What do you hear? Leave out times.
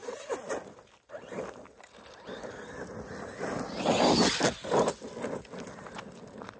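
Traxxas Maxx 6S RC truck running over loose gravel.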